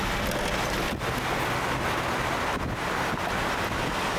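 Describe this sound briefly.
Wind rushing over the microphone of a moving car, with road noise and a steady low engine hum underneath.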